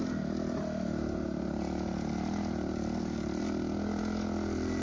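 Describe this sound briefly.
Dirt bike engine running hard under load while riding through soft sand. Its pitch rises and falls repeatedly as the throttle is worked.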